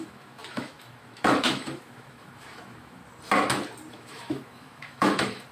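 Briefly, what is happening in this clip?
Plastic water bottle being flipped and landing on a glass tabletop again and again.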